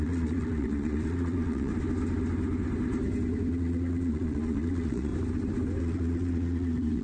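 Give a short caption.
Fishing boat's engine running steadily at a constant speed, a loud low drone with a steady hum.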